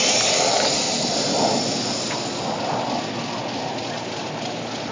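Arrma Infraction 6S RC car's brushless motor and drivetrain whining high as it speeds away down the road, with a rushing noise. It is loud at first and fades over about three seconds as the car gets far off.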